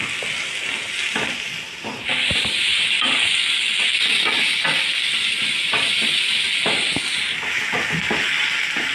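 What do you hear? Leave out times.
Chopped onions, garlic, green chillies and curry leaves sizzling in hot oil in a nonstick kadai while being sautéed to brown them, with a spoon stirring and scraping against the pan in many short knocks.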